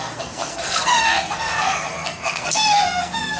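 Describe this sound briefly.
Chickens clucking.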